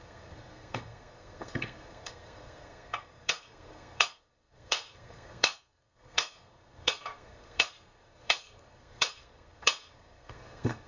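A hammer striking a chainsaw being taken apart: about fifteen sharp metallic blows, evenly spaced at roughly one and a half a second through the middle and more scattered at the start and end.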